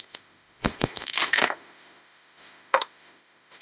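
Handling noise from the recording device being moved: a quick run of sharp knocks and clicks about a second in, then a single click near three seconds and a few faint ticks.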